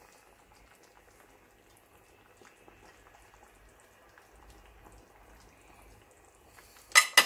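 Sogalbi-jjim (braised beef short ribs) simmering in a stainless steel pan, a faint steady bubbling with small ticks, broken about seven seconds in by a quick clatter of three or four sharp knocks.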